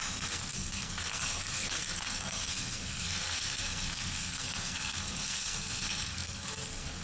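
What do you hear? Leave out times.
Food sizzling steadily on a hot steel teppanyaki grill: fried garlic and a thick A5 Kobe beef steak searing. Scattered short clicks and scrapes of the chef's steel knife and spatula on the grill plate come through the sizzle.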